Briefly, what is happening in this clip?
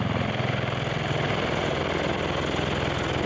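A C-130 Hercules's turboprop engines pass overhead with a steady low drone.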